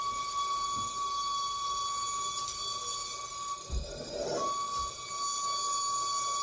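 A steady, single high-pitched tone that holds unchanged, broken and wavering briefly about four seconds in, with a low thump just before the break.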